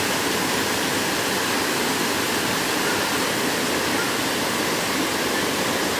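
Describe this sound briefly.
Leimaram Waterfall: a steady, even rush of falling water that does not let up.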